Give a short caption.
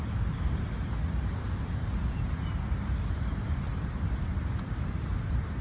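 Steady low rumble of outdoor city background noise, mostly distant road traffic, with no distinct events standing out.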